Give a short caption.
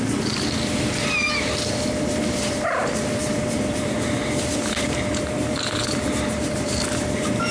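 Domestic cat purring steadily, with about ten short, sliding meows scattered through.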